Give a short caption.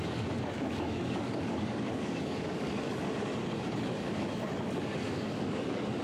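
Double-stack intermodal freight train rolling past: a steady rumble of steel wheels on rail, with clicking as the wheels run over rail joints.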